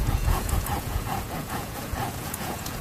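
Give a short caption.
A dog panting quickly and evenly close by.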